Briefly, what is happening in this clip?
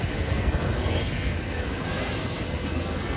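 Double-stack intermodal freight train passing.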